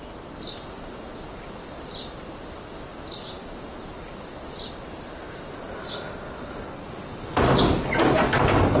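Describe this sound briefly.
Night insects, cricket-like.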